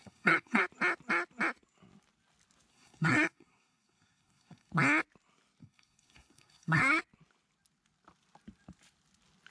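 Mallard hen quacks blown on a duck call: a quick run of five short quacks, then three longer single quacks about two seconds apart.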